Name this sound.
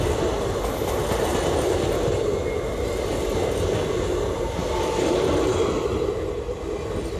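passing train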